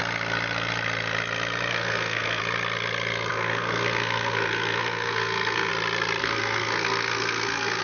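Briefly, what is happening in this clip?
Diesel tractor engines running steadily.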